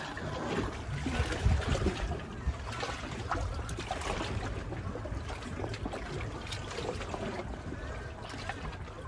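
Small sea waves lapping and splashing against the shore rocks in irregular little trickles, with a low rumble underneath.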